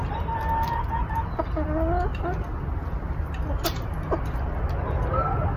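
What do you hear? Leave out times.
A chicken clucking at intervals.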